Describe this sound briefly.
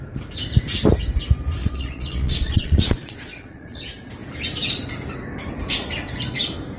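Caged aviary birds, lovebirds among them, chirping in many short, sharp calls throughout.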